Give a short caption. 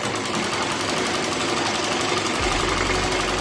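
Domestic sewing machine stitching a seam at a steady, fast pace.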